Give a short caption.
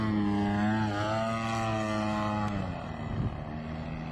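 DLE 55 single-cylinder two-stroke gasoline engine of a 3D aerobatic RC biplane, swinging a propeller in flight. It runs loud.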